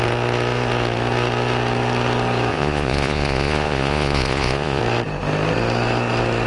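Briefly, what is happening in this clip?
Side-by-side UTV engine running hard through a mud pit, holding a steady high pitch that steps up and down several times.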